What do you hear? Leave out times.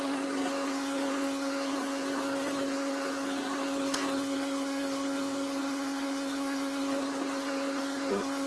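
Steady hum of a running woodshop machine, one strong low tone with a fainter one an octave above, unchanging throughout.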